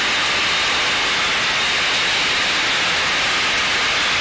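Aerobatic propeller plane in flight, heard from inside the cockpit: a loud, steady rushing noise of engine and airflow with no change in pitch.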